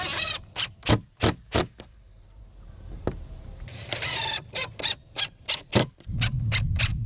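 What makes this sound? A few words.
power tools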